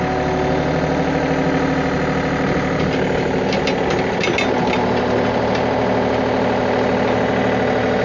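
Excavator's diesel engine idling steadily at a constant pitch, with a few light metallic clicks about three and a half to four and a half seconds in.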